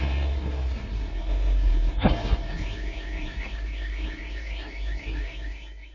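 A steady low hum with a single sharp thump about two seconds in. Then a car alarm starts chirping in fast rising notes, about five a second, and keeps going until the sound cuts off.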